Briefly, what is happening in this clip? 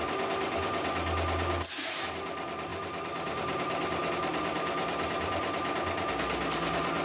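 CNY E900 computerized embroidery machine stitching a test design, its needle and hoop-carriage mechanism running steadily with no trouble.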